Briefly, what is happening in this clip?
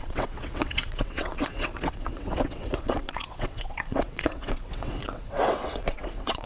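Close-miked biting and chewing of whole prawns, with the shells crunching and crackling irregularly throughout, along with wet peeling of the shellfish.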